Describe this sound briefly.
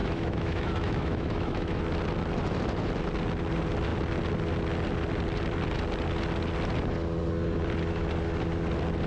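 Yamaha NMAX 155 scooter's single-cylinder engine under hard acceleration from a crawl.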